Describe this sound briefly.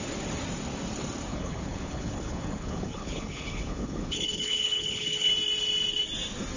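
Riding a motorcycle through town traffic: a steady engine and wind rumble, with horns tooting several times.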